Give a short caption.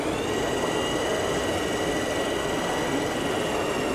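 Radio-controlled Liebherr 946 model excavator working, a steady high whine over a noisy hall background. After a cut, a radio-controlled tipper truck's engine sound running.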